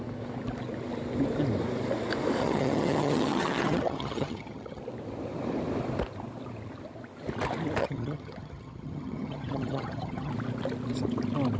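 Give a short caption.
Wind on the microphone and small waves lapping at the shore, over the steady hum of a Ryobi HPX 1000 spinning reel being cranked as a lure is retrieved.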